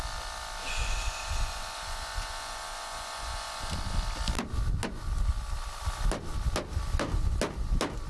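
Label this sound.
rubber mallet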